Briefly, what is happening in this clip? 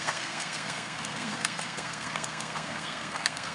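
A horse trotting on a sand arena's footing, its hoofbeats soft over a steady outdoor background.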